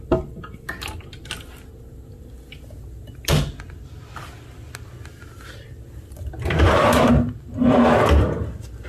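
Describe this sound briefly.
Drawers and a mini-fridge door being opened and shut: several sharp clicks and knocks, and longer sliding, rumbling sounds of drawers running in and out.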